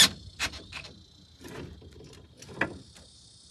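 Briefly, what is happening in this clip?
Cordless drill driving screws into wooden framing studs.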